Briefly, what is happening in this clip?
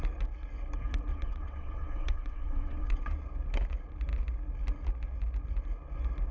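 Wind rumbling on the microphone of a bicycle-mounted action camera during a ride along a city street, with frequent sharp clicks and knocks from the mount and the road surface.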